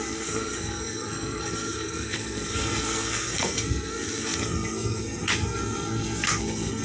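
Electric sewing machine running steadily as it stitches a seam, with a few sharp clicks near the middle and end.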